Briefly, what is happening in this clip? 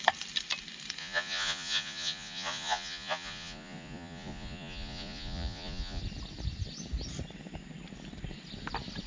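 Chopped ingredients frying in hot cooking oil in a small pan on a portable gas stove, sizzling and crackling as they are stirred with a spatula.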